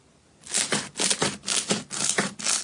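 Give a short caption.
Slime being kneaded by hand: a thick slime mixed with beads is squeezed and folded, giving steady crackling and sticky popping.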